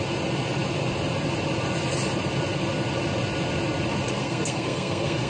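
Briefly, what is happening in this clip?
Steady background machine hum, with a few faint short clicks.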